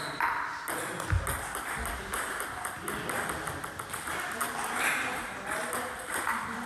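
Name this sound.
table tennis ball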